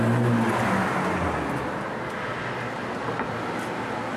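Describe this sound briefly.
City street traffic: cars driving past.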